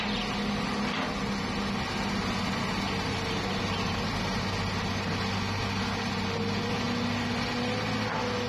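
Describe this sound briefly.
Hitachi hydraulic excavator's diesel engine running steadily while digging, its note rising and falling slightly, with about five short sharp knocks spread through.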